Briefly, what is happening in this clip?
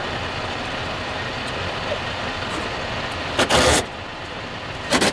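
John Deere tractor's diesel engine running steadily.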